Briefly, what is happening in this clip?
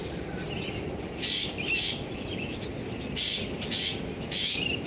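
Long-tailed shrike (pentet) giving short calls over and over in quick runs of two to four.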